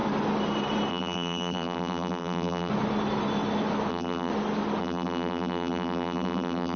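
Steady room noise with a constant low hum. A marker on a whiteboard gives a faint, brief squeak about a second in.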